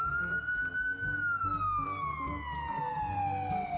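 Ambulance siren on a slow wail. The pitch climbs to its top about a second in, slides steadily down for about three seconds, then starts to rise again at the very end.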